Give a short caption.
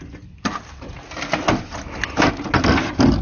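A steel desktop computer tower being handled and moved after being shot through: scattered metallic knocks and rattles from the case.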